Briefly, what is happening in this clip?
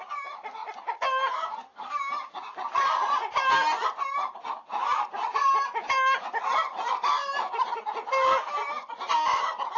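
Domestic chickens clucking and cackling in a dense, continuous stream of short, overlapping calls.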